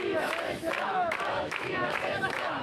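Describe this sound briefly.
A crowd of demonstrators shouting a chant together, with many voices overlapping and steady rhythmic clapping throughout.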